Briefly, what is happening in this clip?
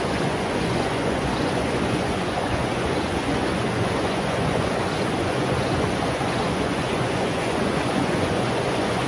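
Shallow rocky stream rushing over stones and small cascades: a steady, even rush of running water.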